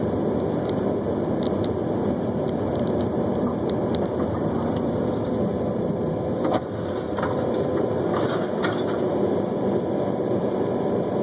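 Steady engine and road noise of a moving car, with a few faint ticks and a brief click and dip in level about six and a half seconds in.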